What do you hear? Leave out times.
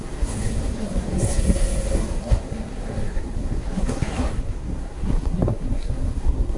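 Electric suburban train running, heard from its open window: a steady rumble with a thin whining tone that slowly rises in pitch. The wheels click sharply over rail joints a few times, at uneven gaps.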